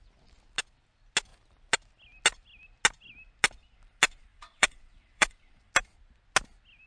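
A short-handled hammer driving a stake into the ground: about a dozen sharp, evenly spaced strikes, a little under two a second, starting about half a second in.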